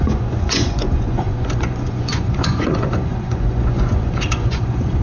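Metal clicks and clinks of a hand wrench working loose the bolt on a power steering line fitting, scattered a few times over the seconds, over a steady low hum.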